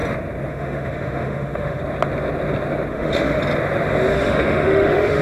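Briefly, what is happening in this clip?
Steady low rumble of idling vehicle engines.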